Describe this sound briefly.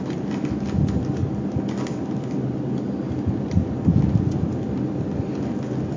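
LEGO bricks clicking as they are handled and pressed onto a model: scattered light plastic clicks.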